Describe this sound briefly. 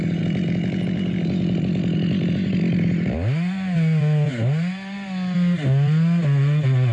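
Gasoline chainsaw running while cutting through a coconut palm trunk, a steady engine note for most of the time.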